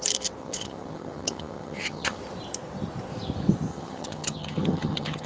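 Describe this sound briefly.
Scattered sharp metallic clicks and taps.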